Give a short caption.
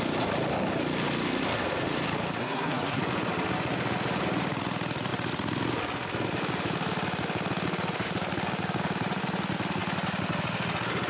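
Mini bike's small single-cylinder engine running under way on a dirt trail, heard from the bike itself.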